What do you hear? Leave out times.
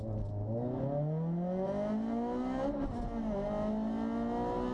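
A 2000 Integra Type R's 1.8-litre VTEC four-cylinder at full throttle on a quarter-mile drag run, heard from inside the cabin.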